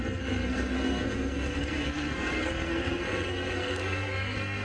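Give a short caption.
Pro late model race car's V8 engine running hard at racing speed, its pitch sweeping down and back up several times as the car goes through the corners of the track.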